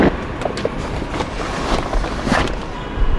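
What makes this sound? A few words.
rolling suitcase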